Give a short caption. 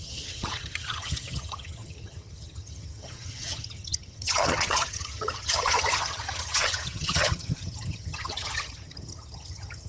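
Shallow paddy water splashing and sloshing as a person wades and works a woven bamboo plunge-basket fish trap, in irregular bursts with quieter trickling between.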